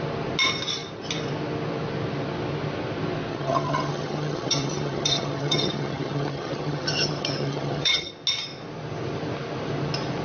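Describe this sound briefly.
Kitchen utensils and dishes clinking: a dozen or so short, sharp clinks and taps at uneven intervals.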